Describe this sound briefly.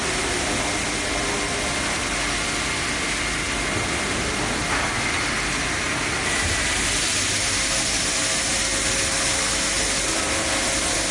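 Parker CNC drilling and milling machining centres running on aluminium profiles.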